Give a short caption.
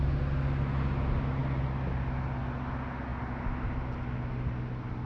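A motor vehicle passes close on the road.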